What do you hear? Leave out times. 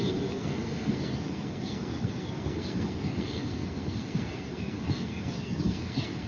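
Hassan–Solapur Express passenger train rumbling away along the track, its low rumble slowly fading as the last coach recedes.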